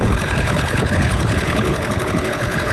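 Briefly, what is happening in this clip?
Boat's outboard motor running steadily under way, a continuous engine drone with a fast, even beat.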